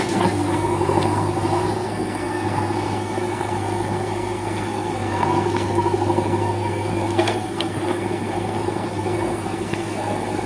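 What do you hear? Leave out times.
JCB backhoe loader's diesel engine running steadily as the backhoe digs out tree roots, with a few sharp knocks.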